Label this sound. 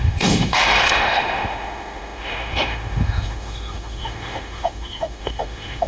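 shotgun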